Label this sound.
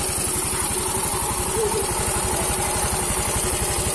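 scooter engine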